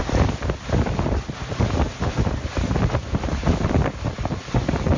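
Strong wind buffeting the microphone: a loud, gusty rumble that surges unevenly.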